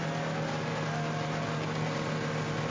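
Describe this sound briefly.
Motorboat engine running steadily at speed under tow load, with the rush of wake water and air over it.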